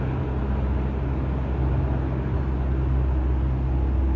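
A steady low motor hum over outdoor background noise.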